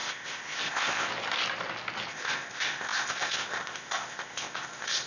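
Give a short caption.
Metallic gift-wrap paper crinkling and rustling in irregular crackles as hands fit a ribbon handle into the paper bag.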